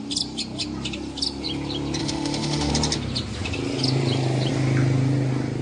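Long-tailed shrike (cendet) singing: short, sharp high notes and brief rapid trills, scattered irregularly. A low steady hum underneath grows louder in the second half.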